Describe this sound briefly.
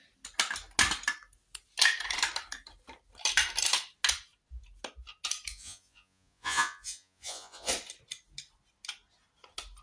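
Hard plastic marble run pieces clattering and clicking against each other as they are picked through and fitted together, in irregular bursts of rattling with short pauses between.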